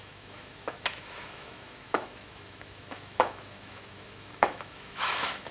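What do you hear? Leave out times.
Scattered light taps and knocks at irregular intervals, about a dozen in all, with a few brief rustles, over a faint steady hum.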